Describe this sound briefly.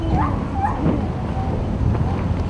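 Outdoor ambience: a steady low rumble under faint, distant voices.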